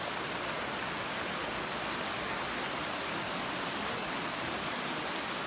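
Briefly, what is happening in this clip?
River rapids: fast water rushing over rocks, a steady, even white-water rush.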